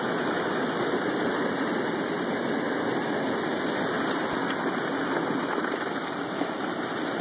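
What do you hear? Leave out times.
Steady rush of white water pouring over a low river dam and churning among the rocks below, a constant, even noise.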